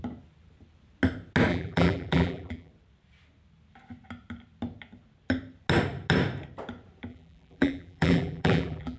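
Small hammer tapping a steel rod held against a ceiling fan's bearing, driving the rewound stator down onto it in the rotor plate. The rod is struck in runs of sharp metallic taps about a third of a second apart and moved between sides to seat the stator evenly, with a short lull of faint clicks in the middle.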